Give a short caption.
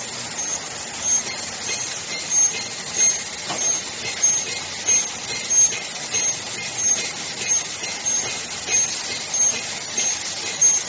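Automatic glass-bottle washing, filling and aluminium-capping monoblock running.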